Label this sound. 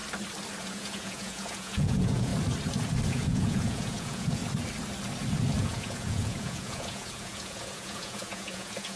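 thunderstorm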